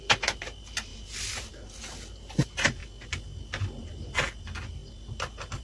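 Kitchen knife and metal slotted spatula clicking, tapping and scraping against an aluminium tray as a set sweet is cut and pried loose, in irregular sharp clicks with a short scrape about a second in.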